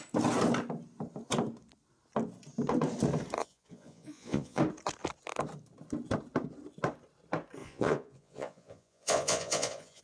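Boxes being handled and opened by hand: a run of irregular knocks and thunks, with short stretches of rustling between them.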